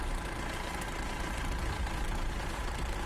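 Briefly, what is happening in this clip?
Diesel engine of a Manitou MLT 625 telehandler idling steadily.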